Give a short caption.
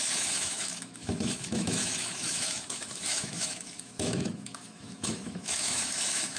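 Thin plastic bag crinkling in repeated bursts as small citrus fruits are handled out of it, with a few dull knocks as fruit is set down in a plastic basket.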